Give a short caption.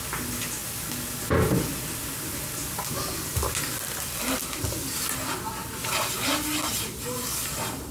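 A spoon stirring and scraping in a pan with light sizzling, as flour is cooked into melted butter and sautéed onion.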